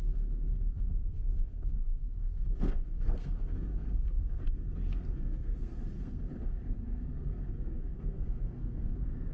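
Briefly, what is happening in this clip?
Steady low rumble of a car driving at highway speed, heard from inside the cabin: engine and tyre noise on the road.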